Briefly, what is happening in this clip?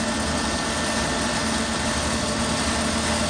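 Dazzini TCI260VH quarry chain saw machine running steadily while its chain arm feeds into the rock.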